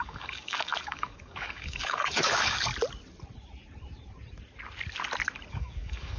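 Water splashing and sloshing in irregular bouts, the loudest splash about two seconds in.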